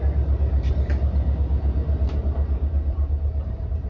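Inside a passenger train carriage: a loud, deep rumble from the train, pulsing quickly at about seven beats a second, with a few short sharp clicks around the first and second seconds.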